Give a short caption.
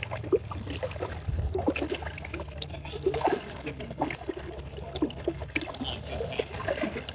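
Soft sloshing and small, irregular splashes of shallow river water as dogs swim and wade.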